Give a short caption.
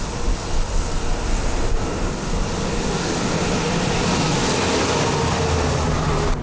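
A vehicle driving past on the road.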